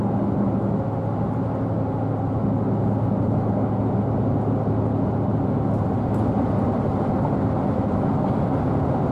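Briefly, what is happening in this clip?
Route bus engine and road noise heard from inside the passenger cabin while the bus drives, a steady low hum and rumble.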